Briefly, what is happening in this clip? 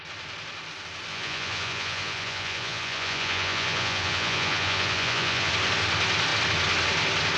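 Metal-turning centre lathe running and cutting: a steady, dense hiss with a faint low hum.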